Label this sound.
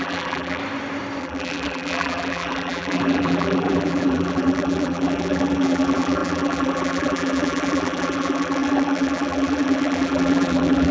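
quilting machine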